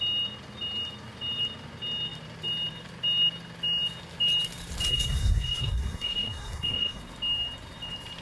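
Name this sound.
reversing alarm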